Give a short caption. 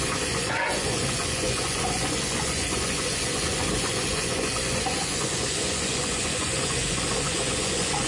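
Hot marmalade being scooped from the pan into a glass jar: a steady hiss from the hot pan, with a few light knocks of the spoon against the pan and jar.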